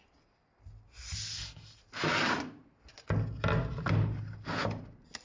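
Hand handling sounds: a quick rattle of light clicks and paper rustling, then several harsh ripping bursts as double-sided tape is pulled off the roll and pressed onto a plywood sheet, the loudest about two seconds in.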